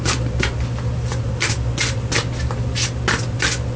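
A tarot deck being shuffled by hand: a run of sharp card snaps, about three a second, louder in the second half.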